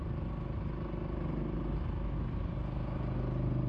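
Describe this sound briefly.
Motorboat engine running steadily, pushing a small canopied boat along a canal.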